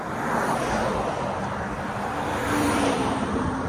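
Heavy lorry passing close by on the motorway: engine and tyre noise building to a peak about three seconds in, its engine tone dropping in pitch as it goes by.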